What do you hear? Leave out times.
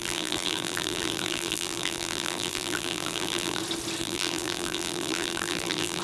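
Salt-water-soaked eggplant pieces frying in hot oil in a wok, a steady dense sizzle full of small crackles and pops, with a steady hum underneath.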